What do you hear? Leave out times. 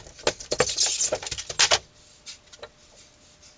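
Drywall being broken and torn off a wall by hand: scattered cracks, crunches and scrapes.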